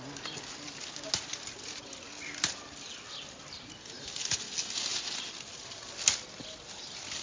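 Dried flower heads being picked off a bush and dropped into a plastic bag: a crinkling rustle of plastic and dry stems with several sharp snaps.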